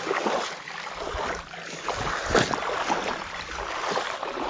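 Footsteps wading through shallow water over sand, each stride a brief splashing swish.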